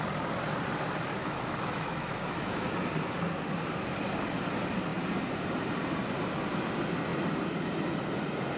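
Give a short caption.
Diesel-hauled train of Class 31 and Class 66 locomotives running loudly on the line.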